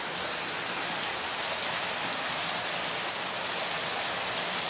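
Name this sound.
rain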